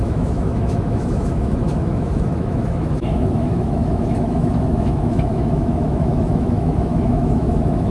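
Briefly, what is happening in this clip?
Steady cabin noise of an Airbus A350 at cruise altitude: a constant rush of airflow over the fuselage with a low engine drone.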